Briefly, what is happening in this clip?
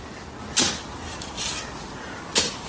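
Garden secateurs snipping through plant stems.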